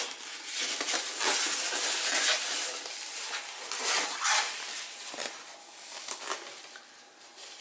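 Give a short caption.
Rubber balloon handled in a gloved hand and pressed onto wet acrylic paint on a canvas: rustling, rubbing handling noise with several sharp clicks.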